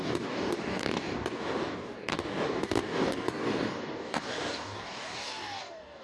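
Fireworks display: a rapid run of sharp bangs and crackles from bursting shells over a rumbling haze, then the bangs stop about four seconds in and a high fizzing hiss carries on.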